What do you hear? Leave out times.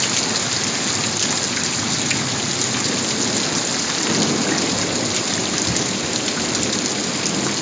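Steady rain falling, a dense patter of drops, during a thunderstorm.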